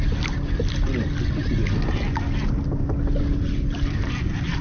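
Small boat at sea: a steady motor hum, ending about four and a half seconds in, over a low rumble of wind on the microphone, with scattered light clicks and knocks.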